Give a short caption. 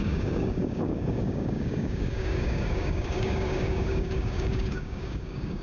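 Light diesel dump trucks driving past on a dirt road, their engines running with a steady low rumble.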